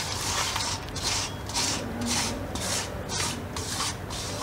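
Silicone spatula stirring milk and powdered sugar in a stainless steel bowl: a faint run of rhythmic scraping swishes, about two strokes a second, as the sugar dissolves.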